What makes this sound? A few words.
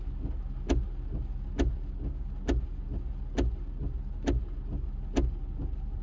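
windshield wipers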